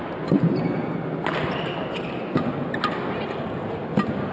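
Badminton doubles rally: sharp racket strikes on the shuttlecock, about five hits roughly a second apart, mixed with players' footfalls on the court, in a large echoing hall.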